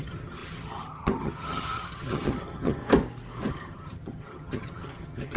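Scattered light knocks and clicks of tools and dishwasher parts being handled, the loudest knock a little past two and a half seconds in, over a low steady hum.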